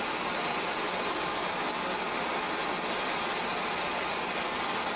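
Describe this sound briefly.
Handheld gas torch burning with a steady hiss of its flame while a spark arrestor screen is held in it to burn off the carbon.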